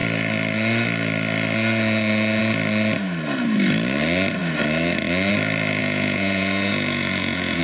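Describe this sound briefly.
Stihl two-stroke cut-off saw running at high revs, its abrasive disc grinding through a steel rail.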